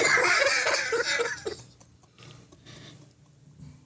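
A group of people laughing, loud and pulsing for about two seconds, then dying down to faint chuckles.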